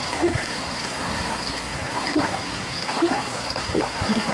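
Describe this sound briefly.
Small waves lapping irregularly against the shore and dock, while an insect chirps steadily at an even rate in the background.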